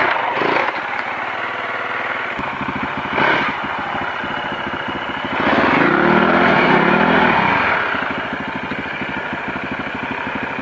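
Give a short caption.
Off-road dirt bike engine running and revving up and down, with clattering knocks now and then.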